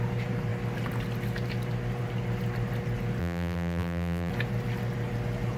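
Steady low hum of fish-room water pumps, with faint splashing and trickling as a hand moves in a plastic tub of shallow water.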